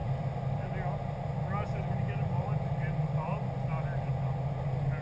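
A Subaru WRX's flat-four engine idling steadily while the car sits stationary, with faint voices in the background.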